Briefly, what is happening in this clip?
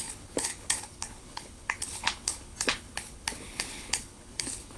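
Eating from a bowl with chopsticks.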